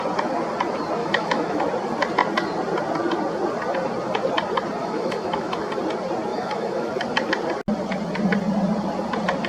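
Great spotted woodpecker pecking at a cone wedged in its bark 'forge' to get the seeds out: a run of light, sharp taps coming irregularly, several in quick clusters, over a steady background hiss.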